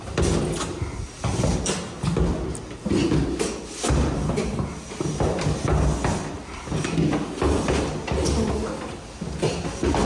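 Footsteps of several people walking down a staircase: a run of uneven thuds, about two a second, as feet land on the treads.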